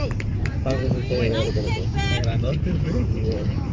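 Voices shouting across a youth soccer field, with one high-pitched shout a little after two seconds in, over a steady low outdoor rumble.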